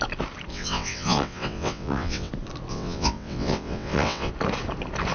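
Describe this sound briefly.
Close-miked biting and chewing of whole Black Sapphire grapes, eaten skin and all: a steady run of short, sharp clicks and snaps as the skins break, with wet chewing between.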